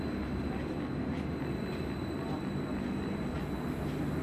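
Transport for Wales Stadler FLIRT multiple unit running in close along the platform, a steady rumble of wheels and traction with a low hum.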